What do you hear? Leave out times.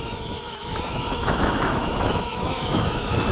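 Small FPV racing quadcopter's electric motors and propellers buzzing, their pitch wavering up and down as the throttle changes.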